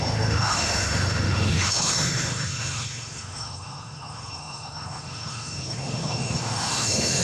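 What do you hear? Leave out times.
Steady high insect drone holding two even pitches.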